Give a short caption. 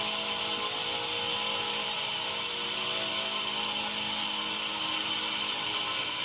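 Large band sawmill cutting lengthwise through a mahogany log: a steady high whine from the blade in the wood.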